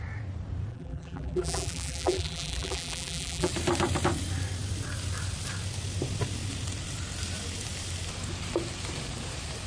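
Sliced red onions dropped into hot oil in a frying pan, setting off a sudden sizzle about one and a half seconds in that carries on steadily. A few sharp clicks and knocks come in the first seconds of the sizzle.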